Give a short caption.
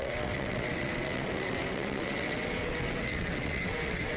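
Komet K77 100cc two-stroke kart engine at racing revs, heard on board.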